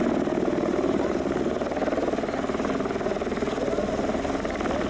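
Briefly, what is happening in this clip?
Airbus Helicopters AS350 Écureuil single-engine turbine helicopter hovering close to the ground, its engine and main rotor running loud and steady.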